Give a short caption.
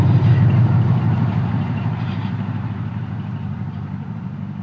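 A motor engine passing by.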